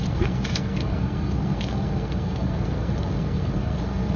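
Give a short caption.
Steady low rumble of a car, heard inside the cabin, with scattered crisp crunches and crackles as a flaky fried mathri is bitten and chewed.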